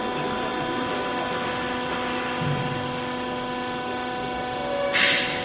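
Steady electric machine hum holding several fixed tones, with a short, loud hissing rustle near the end.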